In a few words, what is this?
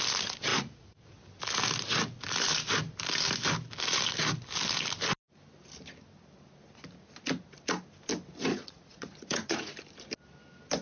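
slime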